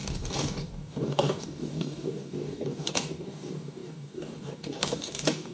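Irregular clicks, scrapes and rustling of a hand tool prying and poking inside a cardboard Lego advent calendar compartment to work the packed minifigure loose.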